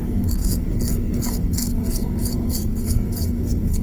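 Metal needle tool scoring a firm clay patch: a faint quick run of short scratchy strokes, about three or four a second. The surface is being scratched up to prepare it for slip and joining.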